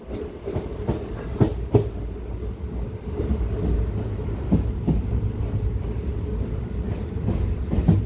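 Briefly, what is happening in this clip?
Passenger express coach wheels clacking over rail joints at low speed, heard from on board.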